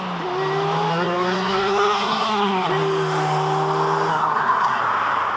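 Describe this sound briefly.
Toyota Corolla T-Sport Compressor's supercharged 1.8-litre four-cylinder accelerating hard past the camera.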